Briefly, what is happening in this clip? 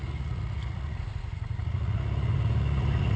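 Victory motorcycle's V-twin engine running under way, heard from the bike itself with wind rush.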